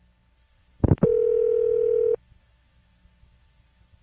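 Telephone line: a click about a second in, then a single steady call-progress tone lasting about a second, the ringback of the time-of-day number that has just been tone-dialed by an automatic answering machine.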